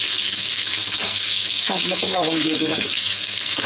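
Pointed gourd (potol) pieces sizzling steadily as they fry in oil in a nonstick pan, stirred with a spatula, just after salt has been added.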